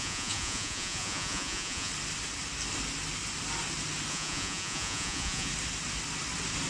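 Heavy rain falling steadily, an even hiss with a low rumble underneath.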